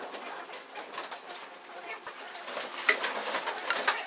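Chalkboard duster rubbing across a blackboard, fading out early. Then a few sharp knocks and footsteps on the floor, the loudest click about three seconds in.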